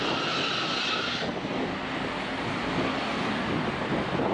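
City transit bus driving past and pulling away, its engine and road noise loud and steady, with a high-pitched sound over it that stops about one and a half seconds in.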